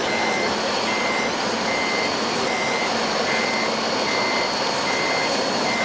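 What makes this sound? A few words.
reversing beeper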